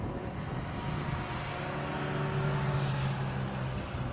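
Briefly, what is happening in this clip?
Rally car engines revving hard as cars pass at speed, with the pitch climbing and stepping with gear changes.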